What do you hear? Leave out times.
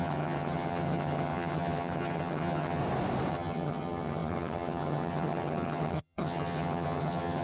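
Bumper-boat motors running with a steady drone and a constant hum.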